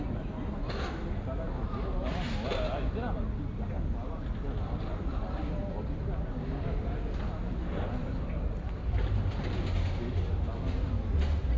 Aarau, Rathausgasse, Schweiz - walkrathausgasse
Walk from the Rathaus to the record shop, afternoon, the restaurants and bars prepare for the party at the evening, cars, no busses.
Aarau, Switzerland, 30 June 2016, 13:10